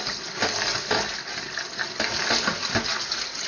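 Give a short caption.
Tap water running steadily into a stainless steel sink while boiled noodles are rinsed and rubbed by hand in a metal colander, with scattered short knocks and clinks.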